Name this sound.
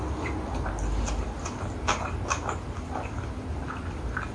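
slurping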